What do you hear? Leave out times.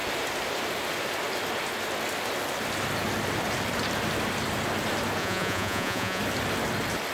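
Steady rain falling and pattering on surfaces, an even hiss that holds level throughout.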